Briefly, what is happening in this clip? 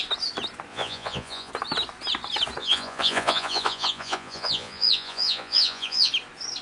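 A brood of newly hatched chicks peeping nonstop.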